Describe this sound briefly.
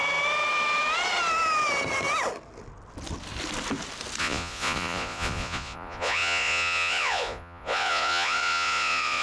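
Cordless electric power tool motor whining in repeated runs.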